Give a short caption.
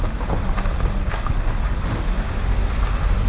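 Steady rumble of a car driving, with road and wind noise heaviest in the low end.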